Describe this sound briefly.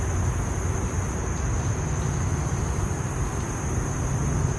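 Steady outdoor noise, mostly a low wind rumble on the microphone, with a constant thin high-pitched tone over it.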